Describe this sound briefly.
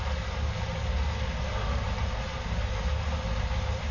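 Smart indoor bike trainer whirring steadily under pedalling: a constant low rumble with a faint hum.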